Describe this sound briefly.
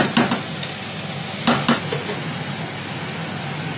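A spatula knocking and scraping against a pan during stirring.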